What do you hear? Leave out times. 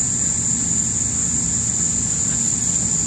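Steady, high-pitched trilling chorus of insects, such as crickets, over a low rumble.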